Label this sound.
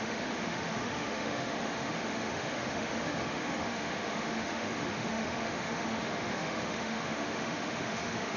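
machinery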